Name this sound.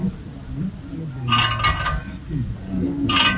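ratchet wrench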